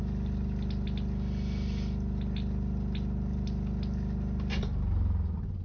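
RV toilet flushing, water swirling into the bowl, while the trailer's 12-volt fresh-water pump runs with a steady hum. About five seconds in there is a louder rush of water as the bowl empties, and then the sound stops.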